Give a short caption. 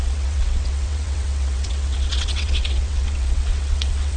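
Crunching bites and chewing of a vanilla almond ice cream cone.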